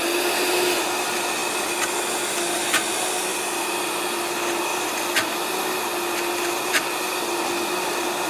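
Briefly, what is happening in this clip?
Vitamix blender motor spinning up and running at a steady pitch while blending a thick jam.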